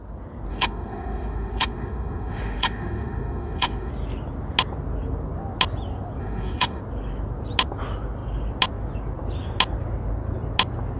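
Countdown timer ticking once a second, twelve sharp clock-like ticks, over a faint low rumble that comes in about half a second in.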